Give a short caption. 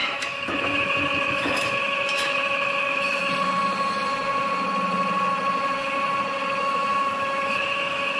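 Metal-spinning lathe turning a copper workpiece, with a steady whine of several held tones as a hand-held spinning tool is worked against the spinning metal.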